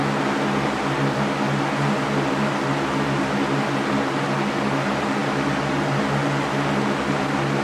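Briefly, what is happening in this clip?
Electric fan running steadily: a constant rush of moving air with a steady low hum underneath.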